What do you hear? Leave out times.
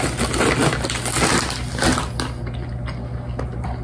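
Close-up eating and handling of a paper-wrapped sausage sandwich and chips.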